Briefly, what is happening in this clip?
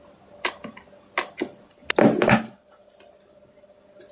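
Scattered clicks, taps and knocks of small parts and tools being handled on a workbench.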